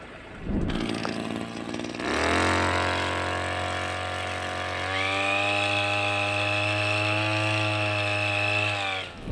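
Small engine of a motorized backpack sprayer running steadily at high speed, driving the pump for the spray lance. A high whine joins it about halfway, and it cuts off shortly before the end.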